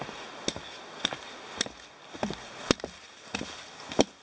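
Trekking pole tips clicking sharply on a hard trail surface about every half second, with duller footsteps, as two hikers walk past close by.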